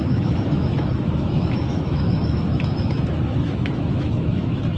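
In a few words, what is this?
bird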